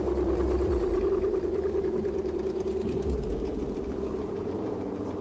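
Scale RC crawler trucks driving past on asphalt, their electric motors and gearboxes giving a steady whine over a low rumble.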